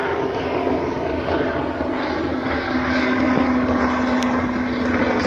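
Jet ski engine running at speed as it passes across the river, a steady hum that grows a little louder about halfway through.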